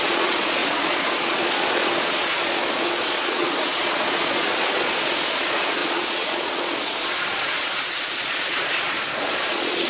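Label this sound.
pressure washer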